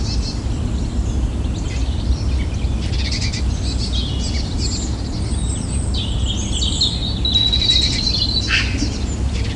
Southcote Junction Reading UK - Trains, people and birds.
I set the mics on a path running beside the railway track just outside Reading. The conditions were good in that there was no wind and there were trains and people, and birds. Pluggies AB with foam add-ons into an old favourite Tascam.
England, United Kingdom, 15 January 2021, 11:23